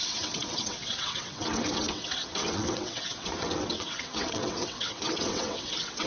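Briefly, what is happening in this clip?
Tap water running into a sink, with repeated splashing as a face is rinsed by hand.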